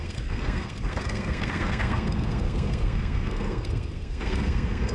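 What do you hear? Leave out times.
Mountain bike ridden down a rough trail: heavy wind rumble on the camera microphone over tyre noise, with frequent knocks and rattles from the bike over rough ground.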